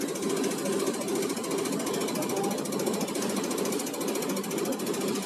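Diesel injector test bench running a Caterpillar C7/C9 HEUI injector test: the injector fires in a rapid, steady ticking clatter over the even hum of the bench's drive and oil pump.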